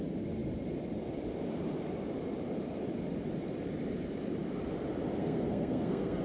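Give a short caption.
Ocean surf breaking and washing up a sandy beach, with wind buffeting the microphone in a steady, loud rush.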